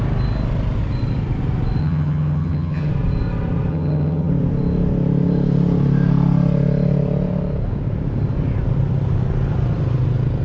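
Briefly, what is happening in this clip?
City street traffic heard from a moving motorcycle.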